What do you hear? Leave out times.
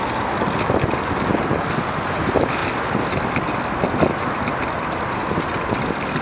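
Wind buffeting the microphone of a camera on a moving bicycle, over the steady noise of road traffic, with a few light knocks scattered through.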